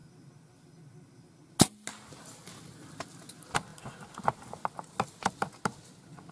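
A bow shot at a whitetail doe: one sharp, loud crack of the bow firing and the arrow striking, followed by an irregular run of snapping, crunching steps for about four seconds as the deer bolt through dry leaves.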